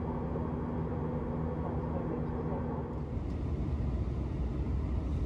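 Jet airliner cabin noise in flight: a steady low roar of the engines and rushing air, heard from inside the cabin. A steady droning hum rides on it and stops a little past halfway through.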